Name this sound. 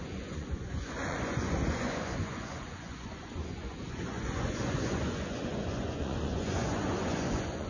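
surf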